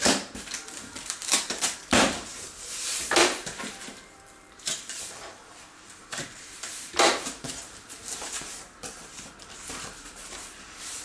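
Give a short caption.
Sealed cardboard hobby boxes being lifted out of a cardboard shipping case and set down on a table: a series of sharp knocks and cardboard handling.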